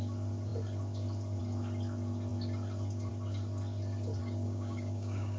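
Steady low electrical hum from mains-powered home-brewing equipment, with faint scattered ticks and drips of liquid.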